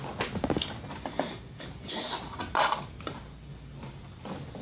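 Small toys being handled: scattered light clicks and rustles, with one sharp knock about three seconds in.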